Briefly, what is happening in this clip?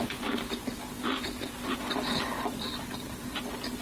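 A man chewing leftover asparagus sushi rolls, two days old with hard rice: faint, close wet mouth clicks and crunches.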